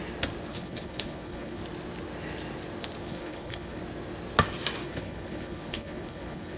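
Spatula spooning whipped mashed potatoes into a ceramic bowl: soft squishy dollops, with a few light clicks and a sharp tap about four and a half seconds in, over a steady low hum.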